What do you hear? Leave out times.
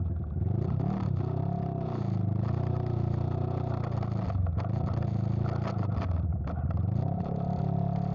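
Motorcycle engine running, heard from the rider's own bike, its pitch rising and falling again and again with the throttle over a rough road, with tyres and frame clattering over loose gravel.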